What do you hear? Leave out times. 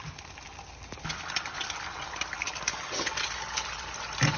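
Eggs frying in hot oil in a frying pan, sizzling and crackling.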